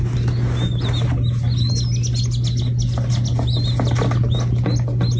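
Baby chicks peeping faintly: many short, high chirps, each rising and falling, coming in scattered bursts over a steady low hum.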